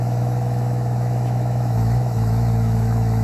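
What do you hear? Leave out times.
LTMG 2-ton mini excavator's diesel engine running steadily while the boom, arm and bucket are worked, its note shifting a few times.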